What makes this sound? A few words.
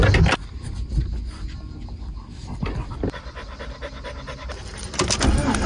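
car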